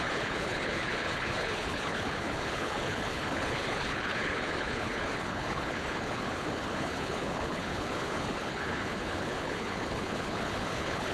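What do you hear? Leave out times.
Steady rush of wind over the microphone of a motorcycle riding at road speed, with its engine running underneath.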